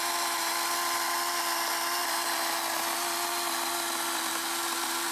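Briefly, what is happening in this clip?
DeWalt DCCS620 20V MAX brushless battery chainsaw running steadily as it cuts through a log.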